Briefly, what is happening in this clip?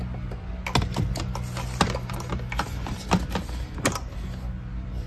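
Scattered small plastic clicks and taps from hands handling a car's door-sill trim and wiring-harness connectors, with a few sharper clicks, over a faint steady low hum.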